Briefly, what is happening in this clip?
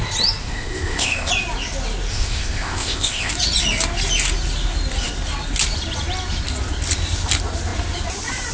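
A knife scraping the scales off a whole fish, heard as a string of short, sharp scrapes and clicks.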